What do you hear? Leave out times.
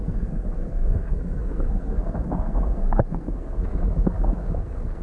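Muffled rush of stream water heard by a camera held underwater: a steady low rumble with many small clicks and ticks scattered through it.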